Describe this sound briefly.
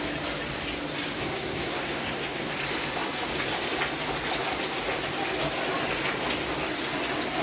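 Steady rain falling, heard as a continuous, even hiss of water.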